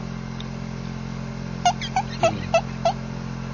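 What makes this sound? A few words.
voice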